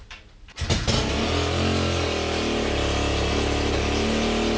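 Kick-starting a pit bike's 140cc Lifan four-stroke single with the choke on: a sudden kick near the start, then the engine catches about half a second in and settles into steady running on choke, loud because the exhaust is not going into the exhaust tip.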